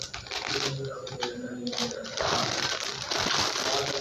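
Thin plastic gift wrapping being pulled and crumpled by hand, crinkling in several bursts, loudest about three and a half seconds in.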